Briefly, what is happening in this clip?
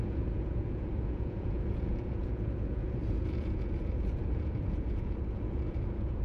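A car driving on a rough road: a steady engine drone over heavy low road rumble, with a couple of short knocks.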